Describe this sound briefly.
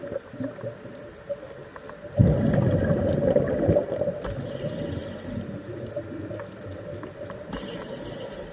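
Scuba diver breathing through an open-circuit regulator underwater.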